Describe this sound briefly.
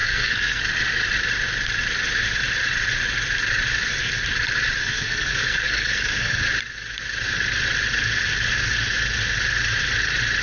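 Sealed Predator 212 single-cylinder four-stroke go-kart engine running hard at race pace, recorded onboard.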